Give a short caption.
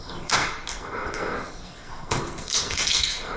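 Hands handling the front of a Denon AVC-X6500H AV receiver and its flip-down front door.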